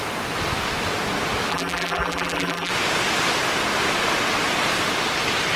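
Open sea: waves washing and wind, heard as a steady rushing noise.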